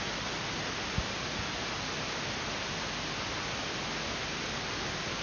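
Steady, even hiss of background noise, with one faint low knock about half a second in.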